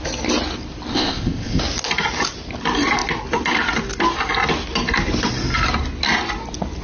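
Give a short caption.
Irregular clinks and knocks of a spoon and plates, with crisp crackles, as panipuri are filled and eaten.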